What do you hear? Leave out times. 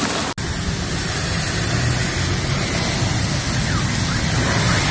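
Heavy rain and running floodwater: a dense, steady hiss that changes abruptly a couple of times as one recording cuts to the next.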